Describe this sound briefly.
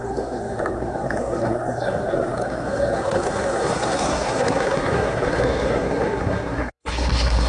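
Small battery-electric model locomotive and its coaches running along garden-railway track, louder as the train nears the camera and passes close by.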